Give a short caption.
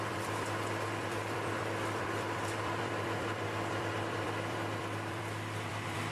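A heavy machine's engine running at a steady speed, with a constant deep drone.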